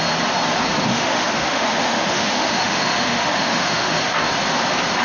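Steady rushing drone of a running electric blower motor with a thin high whine, with a few faint clicks and one sharper knock near the end.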